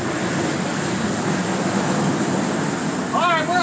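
Motorboat running steadily through a corrugated-metal culvert tunnel: a steady rush of engine and water noise. A brief voiced call comes near the end.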